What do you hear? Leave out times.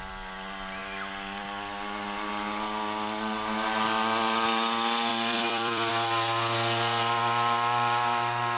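Two-stroke Puch moped engine, fitted with a big-bore kit and a high-compression head, ridden past on its first test run.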